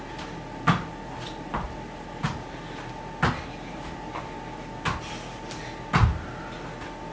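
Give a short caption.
Bare feet and hands landing on a yoga mat over a tile floor during burpees: a string of about nine short thuds at uneven spacing.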